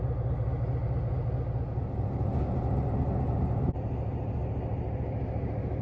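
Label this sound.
diesel locomotive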